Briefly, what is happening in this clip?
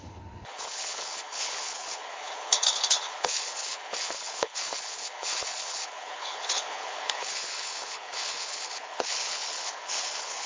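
Electric arc welding on steel tabs.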